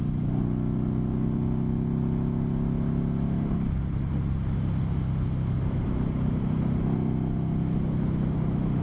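Buell XB9R Firebolt's air-cooled V-twin engine running under way, with wind noise on the microphone. The engine note holds steady, drops away about three and a half seconds in, and picks up again about three seconds later.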